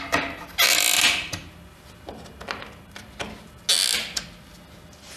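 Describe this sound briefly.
Metal key turned in a Lamello Bisco P joint connector through a small hole in the panel, tightening it to pull the two panels flush. A couple of sharp clicks come first.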